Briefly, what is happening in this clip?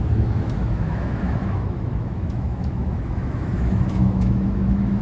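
A motor vehicle's engine running with a heavy low rumble.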